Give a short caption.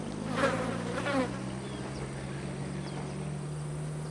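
Steady low buzzing hum from the room's sound system as the film clip starts playing.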